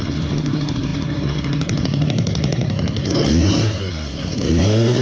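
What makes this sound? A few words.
brush cutter engine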